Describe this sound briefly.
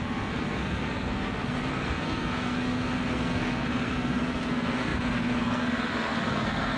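Diesel engine of a tractor-drawn aerial ladder fire truck running at low speed as the truck creeps through a tight turn, a steady hum that grows gradually louder as it comes closer.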